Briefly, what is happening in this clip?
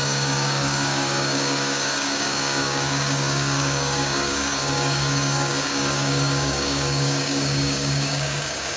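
Industrial circular saw with a Kinkelder blade, a Prosaw Mega CS150S, cutting through a solid stainless steel billet: a loud, steady machine hum and whine with a high hiss.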